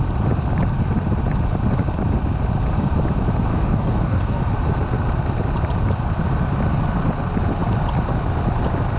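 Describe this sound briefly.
Steady wind rush on the microphone while riding a Suzuki S40 motorcycle at cruising speed, with the single-cylinder engine running underneath.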